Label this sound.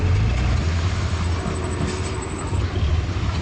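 diesel engine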